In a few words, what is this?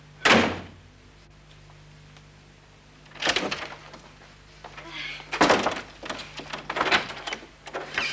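door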